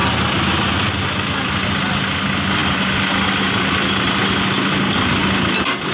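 Vehicle engine idling steadily, with a brief break about five and a half seconds in.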